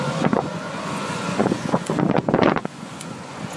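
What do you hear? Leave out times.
Bicycle rattling and knocking over brick paving, with wind on the microphone.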